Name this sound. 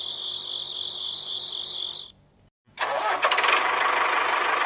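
engine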